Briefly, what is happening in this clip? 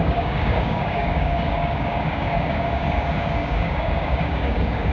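Passenger train running at speed, heard from inside the carriage.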